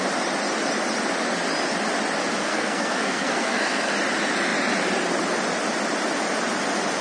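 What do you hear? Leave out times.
Shallow, fast mountain river rushing over stones and boulders: a steady, even roar of white water.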